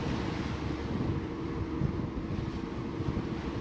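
Boat underway: the motor drones steadily, with a rushing noise of wind over the top.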